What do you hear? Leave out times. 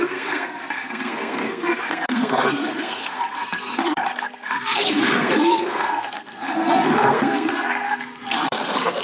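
A metal spoon stirring a thin rice-flour and coconut-milk batter in a metal basin. The batter sloshes and squelches in uneven strokes, and the spoon clicks and scrapes against the bowl.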